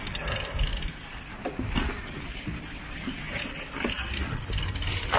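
Wind rumbling on the microphone, with light rattling and scattered clicks over it.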